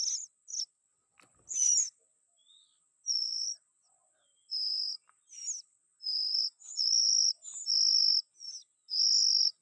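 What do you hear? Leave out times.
Oriental magpie-robin nestlings begging at the nest: short, high, evenly spaced calls.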